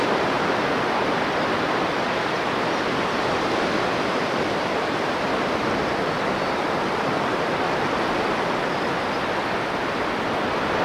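Steady wash of surf breaking on a sandy beach, an even rushing noise that holds at one level throughout.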